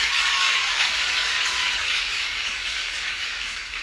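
Audience applauding, slowly dying away near the end.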